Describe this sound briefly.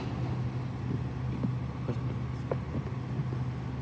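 Recycling truck's engine running steadily, heard as a low even hum.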